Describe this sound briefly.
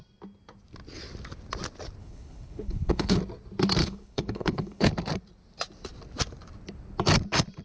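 Palmetto State Armory AK-103 rifle firing 7.62x39 rounds, each shot a sharp crack with an echo.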